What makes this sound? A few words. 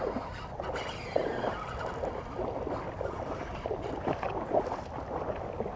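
water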